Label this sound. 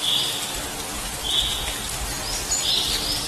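bird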